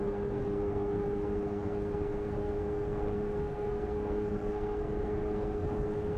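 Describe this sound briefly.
Motorcycle engine accelerating hard through the gears: its pitch climbs.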